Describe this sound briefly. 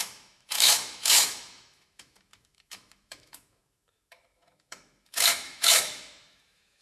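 Cordless power driver run in short bursts to drive in the caliper bolts of a front disc brake.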